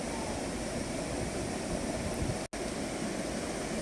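Steady background hiss with no clear source, cut by a split-second dropout to silence about two-thirds of the way in.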